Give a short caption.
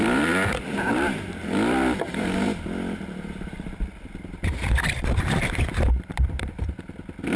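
Dirt bike engine revving up and down over and over as it is ridden along a rough trail.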